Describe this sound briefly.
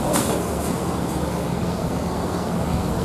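Malayan tapir's footsteps as it trots over an earth floor.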